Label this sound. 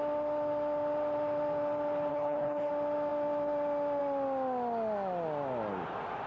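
commentator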